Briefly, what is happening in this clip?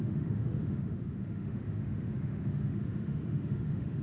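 Steady low rumble of engine and airflow noise inside the cabin of a Boeing 787-9, heard from a window seat while the airliner climbs away after takeoff.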